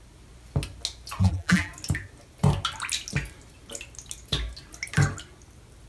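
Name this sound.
bubbling water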